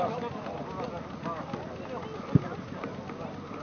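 Scattered voices and shouts of spectators and players, with one sharp thump of a football being kicked about two and a half seconds in.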